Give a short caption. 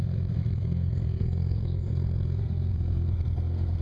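1987 Mazda RX-7's two-rotor rotary engine running under way, its note rising and falling several times as the throttle is worked.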